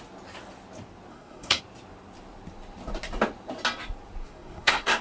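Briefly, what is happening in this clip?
A series of light, sharp clicks and taps at irregular intervals.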